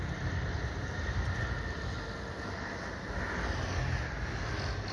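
Boeing 777-300ER's GE90-115B turbofan engines at takeoff thrust as the jet rotates and lifts off: a steady jet noise with a heavy low rumble.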